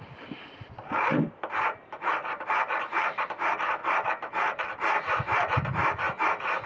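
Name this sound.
file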